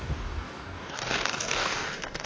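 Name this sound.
crinkling noise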